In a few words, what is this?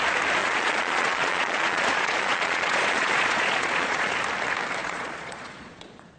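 applause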